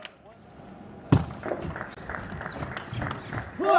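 Table tennis rally: one loud hit a little over a second in, then a quick run of small clicks of the celluloid ball on bats and table, ending in a player's shout.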